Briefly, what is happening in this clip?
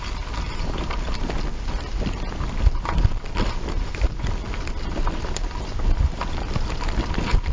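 Irregular rattling and knocking from a bicycle and its handlebar-mounted camera jolting over a rough gravel and dirt trail, with a steady low rumble of wind and tyres underneath.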